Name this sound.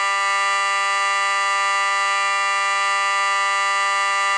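fire alarm horn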